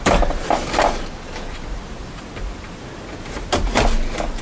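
Paper and a cardboard box being handled on a wooden desk: a few rustles and light knocks in the first second, then more light knocks and clicks near the end.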